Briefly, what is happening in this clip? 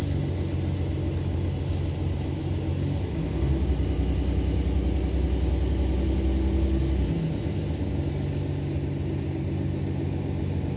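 Mercedes-Benz Citaro O530 city bus's diesel engine running under way, heard from inside the passenger cabin as a low rumble.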